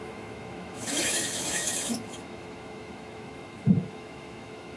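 Boeing 737NG simulator's landing gear retracting after gear-up is selected. A rush of hissing noise starts about a second in and lasts just over a second, then one short, heavy thump comes about four seconds in as the gear stows, over the steady hum of the simulated cockpit.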